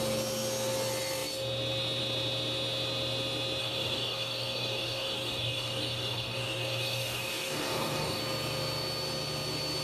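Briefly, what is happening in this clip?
Table saw running with a steady whine while its blade cuts through a block of spalted maple, fed along the fence in several passes; the cutting noise changes each time a pass starts or ends.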